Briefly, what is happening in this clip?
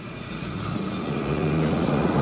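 Railway locomotive rumbling.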